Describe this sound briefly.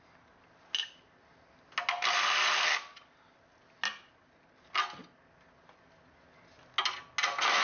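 Ratchet wrench working fasteners loose in a series of short runs of rapid clicking.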